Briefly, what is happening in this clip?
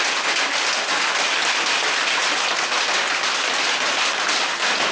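Hail and rain falling hard: a steady, dense crackle of countless small impacts.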